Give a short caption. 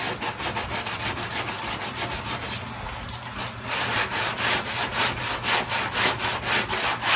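Car body panel being block-sanded by hand.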